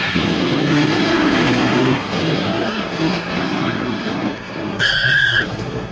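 Motorcycle engine revving hard, its pitch climbing, dropping once about two seconds in, then climbing again, followed about four and a half seconds in by a short, high tire squeal lasting under a second.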